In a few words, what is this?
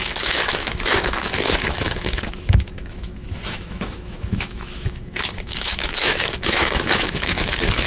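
foil wrapper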